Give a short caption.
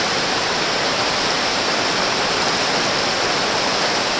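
Whitewater river rapid rushing steadily, an even, unbroken hiss of fast broken water.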